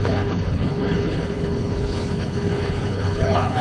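Doppelmayr fixed-grip quad chairlift's bottom drive terminal running with a steady low hum as the chairs come round the bullwheel.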